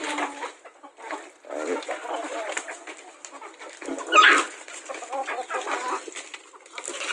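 Domestic chickens clucking softly, with one brief, louder call about four and a half seconds in.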